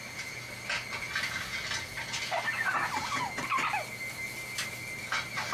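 Severe macaw rummaging under a quilt, crunching and tearing cardboard in scattered sharp clicks, with a few short squeaky calls about two and a half to three and a half seconds in.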